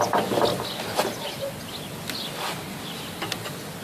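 A metal rod scraping and prying at matted grass and roots wound round the tines of a tractor rotary tiller: a few short rustling scrapes in the first second and a half, fainter ones after, and a sharp tick near the end.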